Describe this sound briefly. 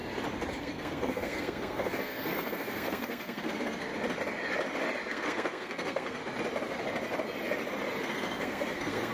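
Double-stack container cars of a fast intermodal freight train passing close by: steady, loud rolling noise of steel wheels on the rails, with no locomotive heard.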